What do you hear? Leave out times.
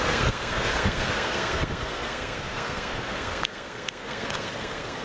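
Sea surf breaking and washing up a flooded concrete slipway, with wind buffeting the microphone.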